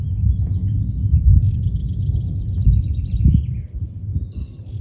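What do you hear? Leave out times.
Many wild birds chirping and singing at once, their calls overlapping throughout, over a steady low rumble.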